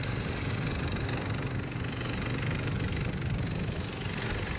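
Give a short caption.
Engine of a motorized snow tow running steadily while it pulls a sled across a snow-covered frozen lake, with a continuous loud rush of travel noise.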